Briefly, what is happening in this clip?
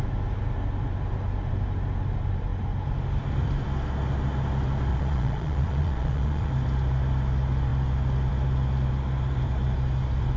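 1992 Volvo 240's 2.3-litre B230FK turbocharged four-cylinder engine running at a steady cruise with road noise, heard from inside the cabin.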